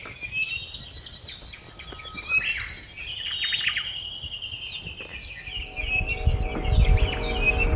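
Birds chirping and calling in short high whistles over quiet outdoor ambience. About five and a half seconds in, a low rumble and steady chime tones fade in and grow louder.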